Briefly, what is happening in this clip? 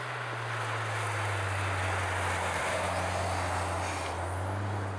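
Car engine revving hard as a car slides on a snow-covered frozen ice track.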